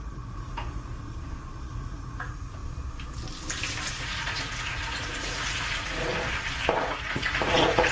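Diced red and green bell peppers and onions hitting hot vegetable oil in a skillet. They start to sizzle and crackle about three and a half seconds in, getting louder as more go in. Before that there are only a few faint clicks.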